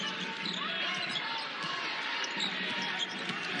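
Live basketball game sound in an arena: a ball dribbling on the hardwood court and the steady murmur of the crowd, with short squeaks of sneakers.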